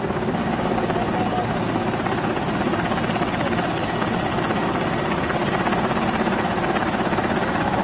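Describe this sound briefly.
Steady rush of fast-flowing muddy floodwater.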